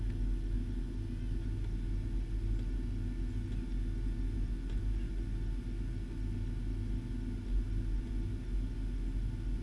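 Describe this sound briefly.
Boeing 757 cabin noise while taxiing: a steady low rumble from the engines at idle, heard through the fuselage beside the window.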